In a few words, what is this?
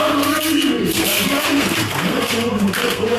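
paper rustling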